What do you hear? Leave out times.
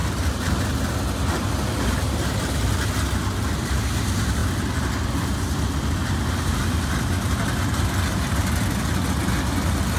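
Dirt-track race car engines running steadily on the speedway, heard as a continuous low rumble.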